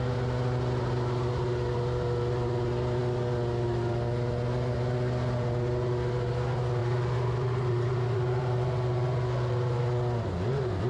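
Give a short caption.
Hart 415T turbocharged four-cylinder Formula One engine running at a steady raised idle.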